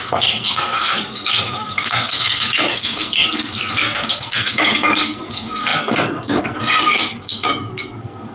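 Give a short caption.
Boiled eggs sizzling in hot oil in a kadai, with repeated clinks and scrapes of a spoon against the pan.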